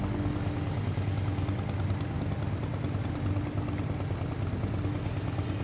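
Motorcycle engines running steadily at low revs, a low hum.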